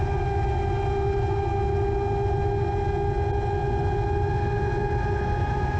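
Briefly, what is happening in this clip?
FPV racing quadcopter's motors and propellers running with a steady high whine, over the rush of wind and prop wash on the onboard microphone.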